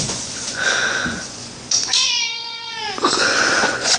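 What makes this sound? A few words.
cat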